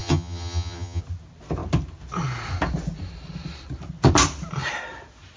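Hands working the rubber door seal of a Miele washing machine onto the rim of the front panel: scattered soft knocks, rubbing and clicks, with one louder sharp knock about four seconds in.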